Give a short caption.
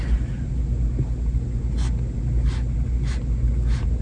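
Colored pencil on shrink plastic.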